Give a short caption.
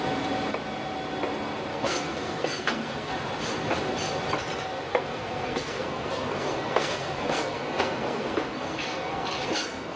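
JR Freight container wagons (Koki flat cars) rolling past close by, their wheels clicking over the rail joints with a continuous rumble.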